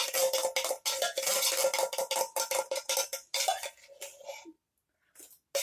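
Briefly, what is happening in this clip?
A metal spoon rapidly scraping the inside of a tin can to get the last of the tomato soup out, and the tin rings with each stroke.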